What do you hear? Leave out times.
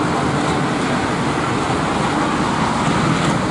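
O gauge three-rail toy trains running on the layout, making a steady running noise over even room noise.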